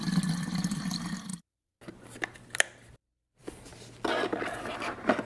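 Tap water running from a kitchen faucet into the plastic water tank of a robot vacuum-mop, stopping suddenly about one and a half seconds in. Then a few light clicks and knocks of plastic being handled.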